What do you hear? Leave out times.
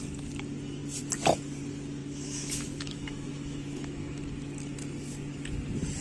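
A steady low hum at a fixed pitch, with scattered short sharp clicks.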